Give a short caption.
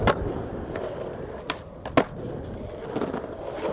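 Skateboard wheels rolling on concrete, broken by many sharp clacks of the board popping and landing.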